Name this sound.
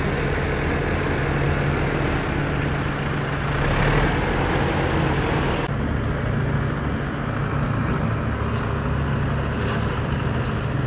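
tractor engine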